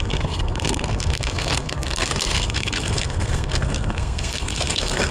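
Plastic soft-bait bag crinkling as it is handled and opened, a dense run of rapid crackles that thins out after about three seconds. A steady low rumble runs underneath.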